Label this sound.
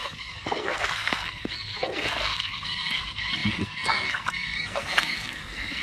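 wading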